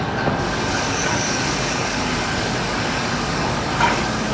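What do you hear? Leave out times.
EP2K electric locomotive standing at the platform, running steadily with a faint high whine.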